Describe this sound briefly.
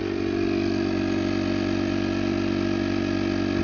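Built-in air compressor of a CAT PPSCL3 lithium power station running under load as it inflates a truck tire from 34 toward 40 psi.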